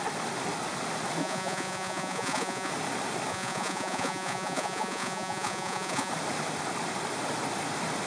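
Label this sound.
stream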